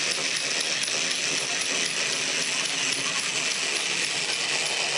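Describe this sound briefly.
Clockwork wind-up toys, a walking robot and a caterpillar, whirring and rattling as their spring motors run down, a steady dense mechanical clatter.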